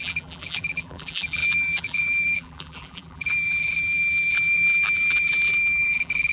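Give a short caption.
Metal-detecting pinpointer beeping as it probes loose soil over a buried metal target.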